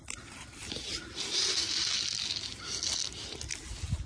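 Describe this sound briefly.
Footsteps crunching through dry fallen leaves and pine straw, an uneven run of crackling steps with bursts of leaf rustle.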